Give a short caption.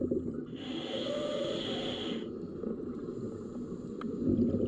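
Scuba diver breathing through a regulator underwater.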